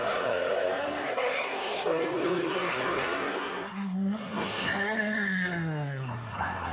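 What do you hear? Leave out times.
Rally cars on a special stage: engines revving hard and dropping back through the gears again and again, with tyres squealing. The sound jumps abruptly several times from one car to the next.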